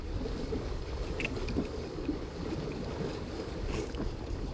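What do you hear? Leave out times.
Wind buffeting the microphone in a steady low rumble, with a few faint clicks as a knife cuts bait on the rock.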